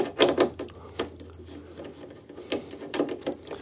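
Nuts being undone from the bolts inside a Commodore PET's metal case. There is a quick run of small metallic clicks in the first half second, then scattered clicks and taps of tool and metal.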